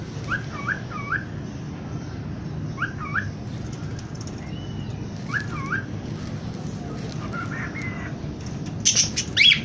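Pet parakeets chirping: short rising whistled notes, mostly in pairs, every few seconds, then a quick run of much louder, sharper calls about a second before the end.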